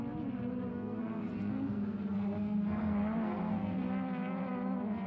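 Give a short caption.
Several folkrace cars racing together, their engines revving up and down through the gears with many engine notes overlapping, over a steady low drone.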